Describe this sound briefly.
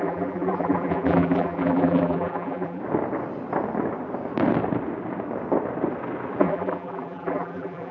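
Fireworks going off in a dense, continuous barrage: many overlapping bangs and crackles with no break.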